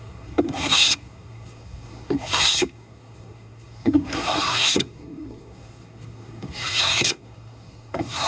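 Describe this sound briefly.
Hand plane shaving down a strip of wood glued onto the edge of a wooden casement sash, trimming the patch flush.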